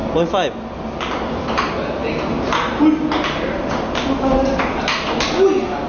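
Table tennis rally: the ping-pong ball clicking sharply off paddles and the table, about a dozen hits at an irregular pace of a few a second.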